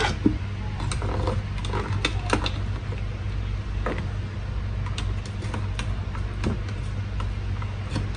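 Plastic hand citrus juicer clicking and scraping as small lime halves are twisted and pressed on its reamer: faint, irregular ticks and small knocks, over a steady low hum.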